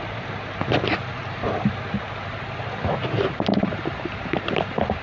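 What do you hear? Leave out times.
Room tone with a faint steady low hum, broken by a few short knocks and clicks.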